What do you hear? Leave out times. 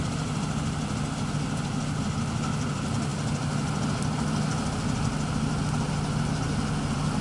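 Claas combine harvester running.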